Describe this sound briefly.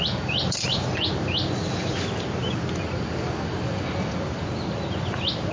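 Outdoor wildlife sounds.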